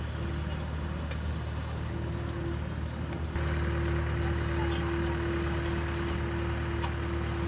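Double drum road roller running as it rolls over fresh asphalt: a steady engine hum with a constant whine on top, stepping up in loudness about three seconds in.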